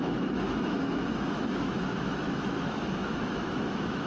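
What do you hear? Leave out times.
Busan Metro Line 3 train running through a tunnel: a steady rumble of wheels on rail and running gear.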